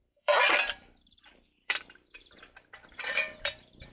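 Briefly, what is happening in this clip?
Metal camping cookware being handled during cleaning.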